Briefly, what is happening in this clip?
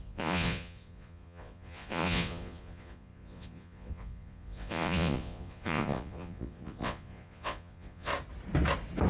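Clicks, knocks and clatter of hand tools and parts being handled on a scooter's handlebar and front cowl area.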